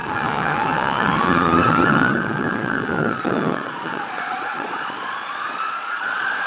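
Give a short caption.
Fire truck siren sounding a wail.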